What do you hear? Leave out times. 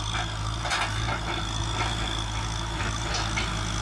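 Farm tractor's diesel engine running steadily under load as it pulls a disc plough through dry soil, with scattered knocks and clanks from the implement.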